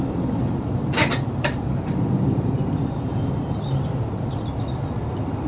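Two sharp clinks from the crucible lifting tongs at a home-made metal-melting furnace, about half a second in, over a steady low hum; a bird chirps faintly later on.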